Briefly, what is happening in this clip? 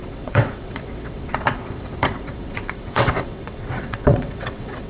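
LEGO bricks being handled and pressed together on a baseplate: irregular sharp plastic clicks and snaps, about eight clear ones with fainter taps between.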